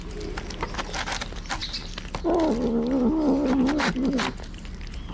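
Cats eating from clear plastic trays: wet chewing and scattered clicks and taps of the plastic trays. About two and a half seconds in, a low, wavering cat growl lasts about two seconds.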